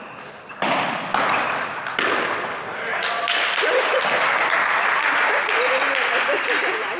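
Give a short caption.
Table tennis balls clicking sharply off paddles and tables in a large gymnasium.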